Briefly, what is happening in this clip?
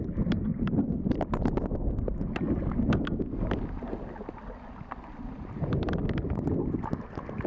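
Muffled sloshing and gurgling of seawater around a camera held at and under the surface, with many sharp clicks and knocks scattered through it.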